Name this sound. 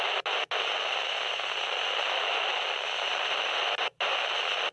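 static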